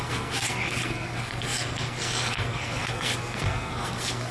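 Handling noise on a hand-held phone's microphone: scattered soft clicks and rustles, with two sharper knocks about three and a half and four and a half seconds in.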